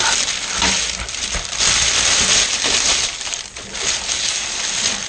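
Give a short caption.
Clear plastic bag crinkling and rustling as it is handled and pulled off an RC truck.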